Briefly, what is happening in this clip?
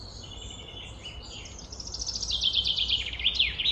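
Birds calling outdoors: scattered high chirps throughout.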